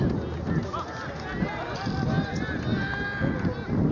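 Several voices shouting and calling over one another from players and spectators on a rugby field, with no single voice standing out.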